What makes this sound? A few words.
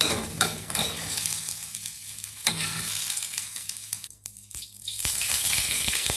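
frying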